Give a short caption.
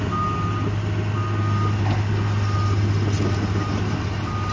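Caterpillar 315C hydraulic excavator's diesel engine running steadily.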